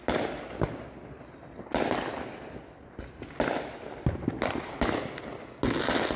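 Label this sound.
fireworks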